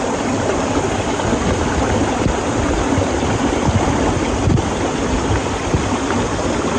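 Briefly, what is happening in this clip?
Shallow stream water trickling and running steadily.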